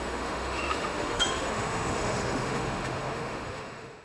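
Steady road-traffic noise with a low hum. A couple of brief, high chime-like pings come about one and a half seconds in, and the sound fades out at the very end.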